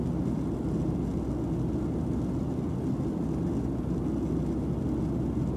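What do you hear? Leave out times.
Steady low drone of a Boeing 737-700 in flight, heard inside the cabin: its CFM56-7B jet engines and the rushing airflow over the fuselage, unchanging throughout.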